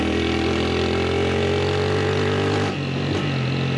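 Honda CG 160 Start's single-cylinder four-stroke engine pulling under throttle, its pitch rising steadily, then dropping about three seconds in and running on at a lower, steady pitch.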